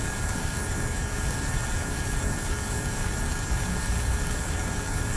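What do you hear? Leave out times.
Steady low electrical hum with faint hiss, with no distinct events.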